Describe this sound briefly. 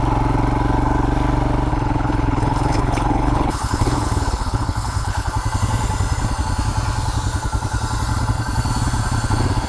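Royal Enfield Himalayan motorcycle engine running steadily while riding off-road.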